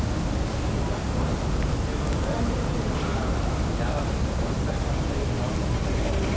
Berlin: Vermessungspunkt Friedelstraße / Maybachufer - Klangvermessung Kreuzkölln ::: 12.08.2010 ::: 03:23